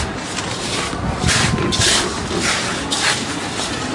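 Hands mixing dry spice powders and seeds in a large aluminium bowl: repeated gritty rubbing swishes, one with each stroke, coming irregularly about every half second to second.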